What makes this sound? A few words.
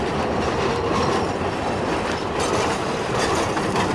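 steam locomotive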